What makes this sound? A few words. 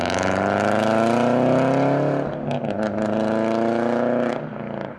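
car exhaust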